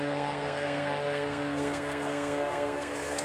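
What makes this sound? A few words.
propeller aircraft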